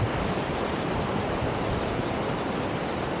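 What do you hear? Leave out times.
Water of a rocky river rushing and splashing down small cascades close by, a steady, even rush with no let-up.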